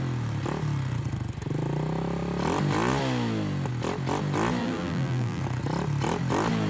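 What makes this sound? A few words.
dirt bike engine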